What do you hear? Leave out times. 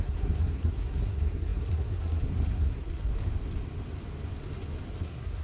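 Cabin road noise in an electric Jaguar I-Pace driving on wet pavement: a steady low rumble of tyres over the rain-soaked road.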